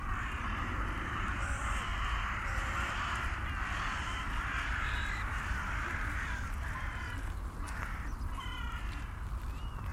Tempelhofer Feld, Berlin, Deutschland - dun crows gathering
walking around, hundreds of dun crows (Nebelkähen) and a few rooks (Saatkrähen) gathering on this spot of Tempelhofer Feld. For not always clear reasons, e.g. fireworks, hikers clapping, they get very excited from time to time. Interesting variations of calls and other sounds.
(Sony PCM D50, DPA4060)